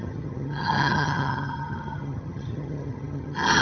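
A woman's voice making long, drawn-out, heavy breaths, acting out the creepy carrots' breathing. There are two of them: one about a second in, and a louder one starting near the end.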